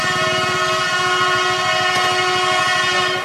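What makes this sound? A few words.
train horn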